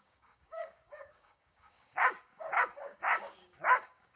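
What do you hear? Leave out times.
A dog barking at a protection-training helper in a bite suit.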